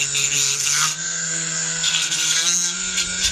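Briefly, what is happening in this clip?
Red cordless rotary tool whining at high speed, its small wheel pressed against rusty underbody steel to knock the rust off.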